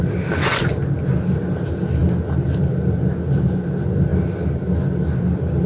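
A brief rustle of plastic wrapping being handled about half a second in, then faint small handling sounds over a low steady hum.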